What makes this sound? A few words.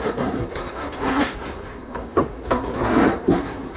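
bread knife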